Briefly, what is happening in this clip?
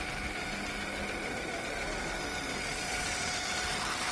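LEGO 9V train running along its metal-railed track, heard from a camera riding on the train.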